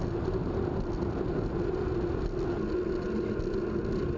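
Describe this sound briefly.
Wind and tyre rumble on a bike-mounted action camera while riding a bicycle, a steady loud rush.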